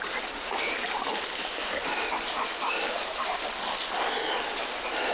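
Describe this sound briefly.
Dogs panting, with a rapid, irregular patter of short clicks and scuffles throughout.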